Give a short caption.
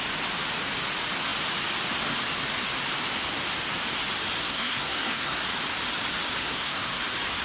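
Steady rushing of a waterfall and the rocky stream below it, an even wash of falling water.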